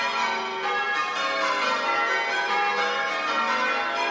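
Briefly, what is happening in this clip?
Change ringing on the church bells of St John the Baptist, Grainger Street.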